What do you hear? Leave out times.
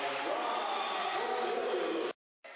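Live game sound of a high school basketball game in a gym: crowd voices and shouts over a bouncing basketball.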